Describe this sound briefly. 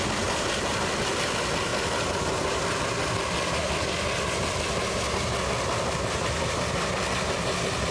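Rack-railway steam locomotive climbing the grade as it pushes its passenger car, with a steady run of working and rolling noise from the engine and the rack track.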